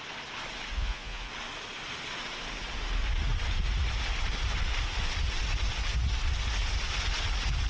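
Wind buffeting the microphone, a heavy low rumble that sets in about two and a half seconds in, over the steady splashing of pool fountains spilling from the wall into the water.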